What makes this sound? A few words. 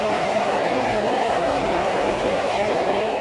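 balloon burner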